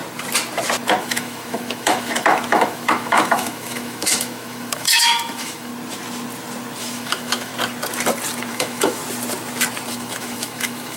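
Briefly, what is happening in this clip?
Screwdriver working the air intake screws out of the plastic engine cover and intake duct: a run of small clicks, scrapes and taps.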